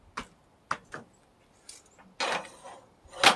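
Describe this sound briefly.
Sawn wooden boards being knocked and shifted by hand on a portable sawmill's steel bed.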